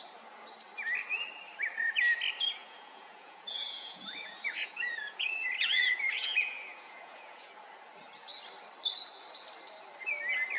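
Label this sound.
birds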